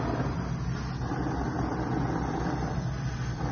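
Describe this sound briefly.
Shotcrete equipment running: a diesel-driven concrete pump with a steady engine hum.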